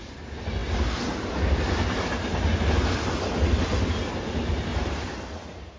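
Train passing by: a heavy rumble and wheel-on-rail noise swell up over about a second, hold, then fade away, and the sound cuts off abruptly near the end.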